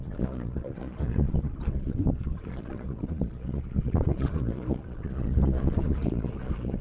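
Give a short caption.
Wind buffeting the microphone in gusts, with water lapping and slapping against the hull of a small boat drifting on choppy water.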